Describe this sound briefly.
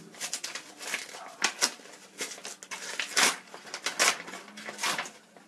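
A parcel being torn open and its packaging handled: irregular rustling, ripping and tapping strokes.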